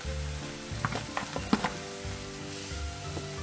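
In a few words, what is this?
crackling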